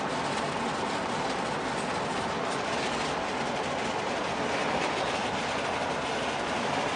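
Steady road noise from inside a van driving at highway speed: an even, unbroken hiss of tyres and engine through the cabin.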